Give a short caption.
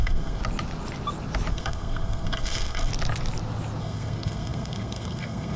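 Alaskan Malamute puppies playing: a few bursts of scuffling and short yips, with scattered sharp clicks.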